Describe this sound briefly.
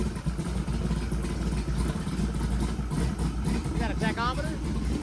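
551 hp Skip White stroker small-block Chevrolet V8 running steadily at a low, quiet speed, with the clatter of its rockers and pushrods audible.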